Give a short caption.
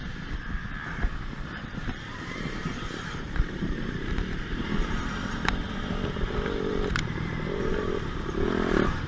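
KTM Freeride-E electric dirt bike riding hard over a rough cross-country track: the electric motor's whine swells and fades with the throttle, with knocks and rattles from the bumps.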